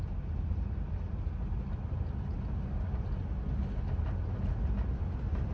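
A 1954 Chevrolet driving, heard from inside the cabin: a steady low rumble of engine and road noise.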